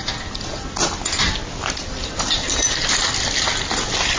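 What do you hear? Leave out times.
Metal dishes and a pot being washed by hand: scattered clinks and scrapes with water splashing and pouring.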